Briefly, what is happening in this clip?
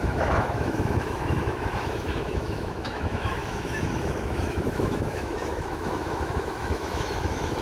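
Heavy diesel engines running steadily, from a dump truck driving and manoeuvring and a Caterpillar excavator at work, with a few sharp clanks now and then.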